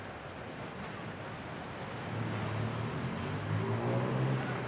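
City street traffic: a steady wash of road noise, with a motor vehicle's engine hum coming up about halfway in as it passes close.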